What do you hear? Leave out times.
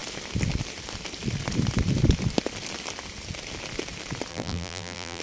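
Steady rain falling, an even hiss with many scattered sharp drop clicks.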